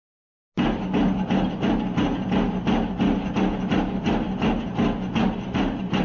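Mini excavator running, with sharp regular knocks about three a second over a steady engine hum, starting about half a second in.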